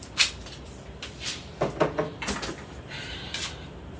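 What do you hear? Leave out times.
Refrigerator being loaded and shut: a series of knocks and clunks as glass jars are set on the shelves.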